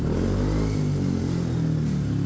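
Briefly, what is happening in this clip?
Yamaha NMAX 155 scooter's single-cylinder engine running through a newly fitted SKR slip-on racing exhaust with a small round silencer.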